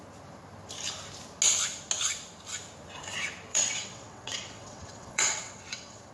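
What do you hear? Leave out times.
Spatula scraping thick batter out of a glass mixing bowl into a loaf pan, with several sharp clinks of utensil on glass along the way.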